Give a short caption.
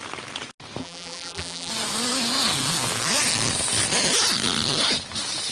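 Rain falling on the fabric of a Backcountry Urban 4P tent's vestibule, heard from inside as a steady patter of many small drop hits.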